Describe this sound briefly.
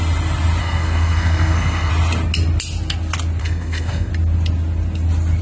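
Over a dozen irregular sharp metallic clicks and clacks from metal novelty gas lighters being handled: rocker-arm lids flicking and the metal cases knocking on the counter.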